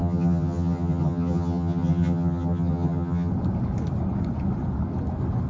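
A steady, low engine drone, with faint, irregular crunching clicks of cats chewing dry cat food.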